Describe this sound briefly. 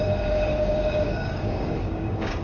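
Liverpool tram No.762, a 1930s bogie tramcar, running along the track, heard from its open driver's platform.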